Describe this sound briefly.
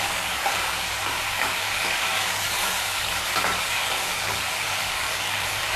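Chopped tomatoes and onions sizzling steadily in oil in a frying pan as they cook down soft, stirred with a wooden spatula, with a few light knocks of the spatula against the pan.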